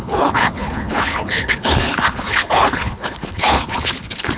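Young dog panting close to the microphone, in quick irregular breaths.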